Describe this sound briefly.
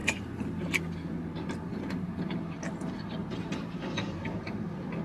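Chewing on a fried chicken wing: faint, scattered wet clicks and smacks over the steady low hum of a parked car, heard inside its cabin.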